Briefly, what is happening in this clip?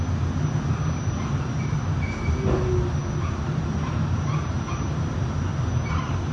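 R46 subway train running as a steady low rumble.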